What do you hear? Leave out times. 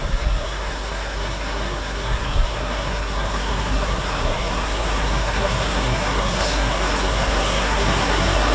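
Range Rover L322's V8 engine running at low revs as the 4x4 crawls over grassy, leaf-covered slopes.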